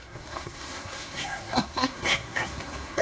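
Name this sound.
click, voices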